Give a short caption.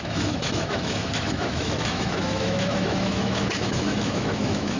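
Willys flat-fender Jeep driving slowly past at low engine speed.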